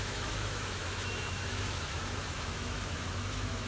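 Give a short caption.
A car engine running steadily, with a constant low drone and no change in revs.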